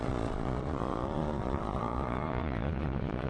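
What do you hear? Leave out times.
Homemade off-road buggy's engine running hard as it drives over dirt, its pitch rising and falling with the throttle.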